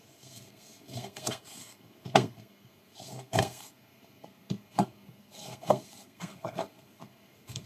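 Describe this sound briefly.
Chef knife slicing lemons in half on a plastic cutting board.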